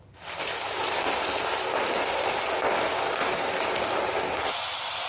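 Taro root (arbi) wedges deep-frying in hot oil in a wok: a steady sizzle with scattered sharp pops, starting about half a second in.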